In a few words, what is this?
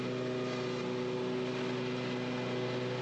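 lawn mower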